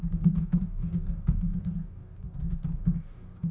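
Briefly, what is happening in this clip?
Typing on a computer keyboard, rapid key clicks in several short runs with brief pauses between them.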